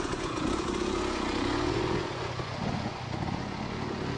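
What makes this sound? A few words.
dirt bike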